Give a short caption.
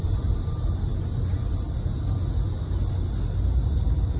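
Steady high-pitched chorus of insects chirring in summer trees, unbroken throughout, over a low steady rumble.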